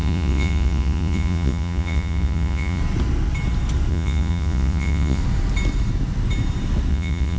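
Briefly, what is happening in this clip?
Model train running on its layout track, heard from on board.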